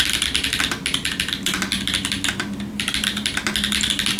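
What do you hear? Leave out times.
Mechanical keyboard built with Moyu switches, Zeal stabilisers and an aluminium plate, being typed on steadily.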